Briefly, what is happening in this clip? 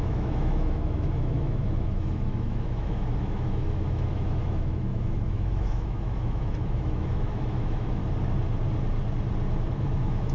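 Semi truck's diesel engine running as the truck creeps forward slowly, heard from inside the cab. There is a brief hiss late on, after which the engine settles to a steady idle.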